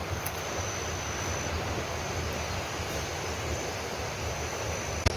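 Steady outdoor ambience in forest undergrowth: an even hiss with a thin high tone that stops about two seconds in. Near the end come a sharp click and the brushing of footsteps through ferns and grass.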